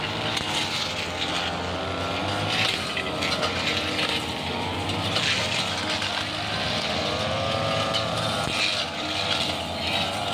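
Backpack brush cutters running in overgrown ferns, more than one engine heard at once, their pitch rising and falling as they are revved while cutting.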